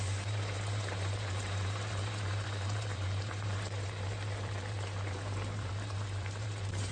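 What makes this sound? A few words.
frying pan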